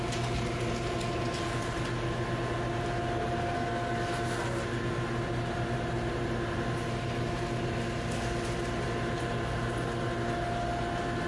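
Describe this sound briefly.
Steady machine hum of a sandwich shop's equipment, several held tones droning without change, with scattered faint clicks and rustles.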